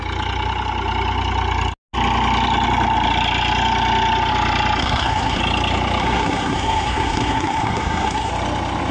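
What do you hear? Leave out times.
Eicher 485 tractor's diesel engine running steadily under load while it drives a rotavator through the soil.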